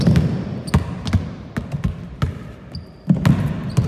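Basketball dribbled on a hardwood gym floor, a quick run of bounces about two to three a second, with a few short high sneaker squeaks in the second half.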